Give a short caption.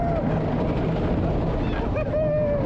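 Wooden roller coaster train running fast along its wooden track: a steady loud clatter with wind rush.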